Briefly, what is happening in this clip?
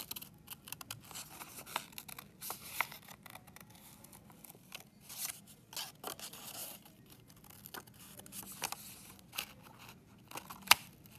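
Scissors cutting paper.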